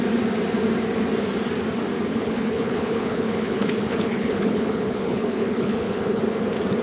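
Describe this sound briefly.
Honeybees buzzing in a steady, dense hum from a strong colony in an open hive box, with a few faint clicks.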